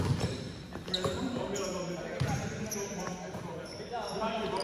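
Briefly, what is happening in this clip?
Basketball being dribbled and bounced on an indoor court floor, irregular sharp thuds throughout, echoing in a large sports hall, with players shouting in the background.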